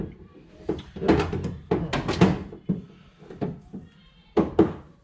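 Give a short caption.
A run of irregular knocks and clunks, a dozen or so, some sharp and loud.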